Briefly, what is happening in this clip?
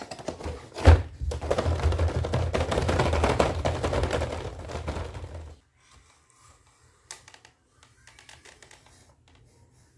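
Clear plastic blister packaging being handled and cut open.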